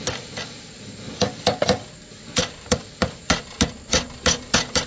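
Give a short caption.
Wrench clinking on bolts of a mud-caked walking tractor's housing.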